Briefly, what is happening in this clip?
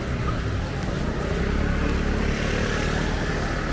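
City street traffic.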